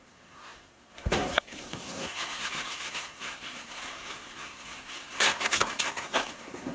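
Food-prep handling noises: a sharp clunk about a second in, then a stretch of rubbing and rustling as the marinated pork belly is pressed into a metal tray. Near the end comes a burst of crackling as plastic cling film is pulled over the tray.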